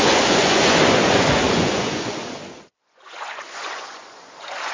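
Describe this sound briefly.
Bow wave of a wooden gulet under way, water rushing and splashing past the hull with wind buffeting the microphone.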